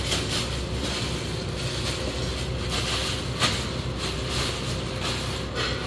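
Thin plastic wrapping crinkling and rustling in irregular bursts as it is pulled off the metal parts of a light fixture, over a steady low hum.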